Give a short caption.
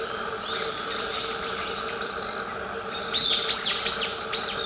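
Steady insect droning.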